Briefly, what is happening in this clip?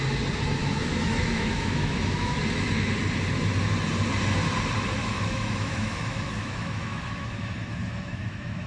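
S-Bahn Berlin class 480 electric train pulling out and accelerating past, its traction drive giving a whine that climbs steadily in pitch over wheel and rail rumble.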